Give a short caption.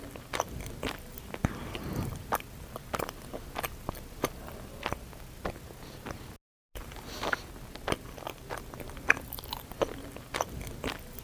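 Close-up mouth sounds of a person biting and chewing juicy fresh fruit, watermelon and grapes, with many small wet clicks and crunches.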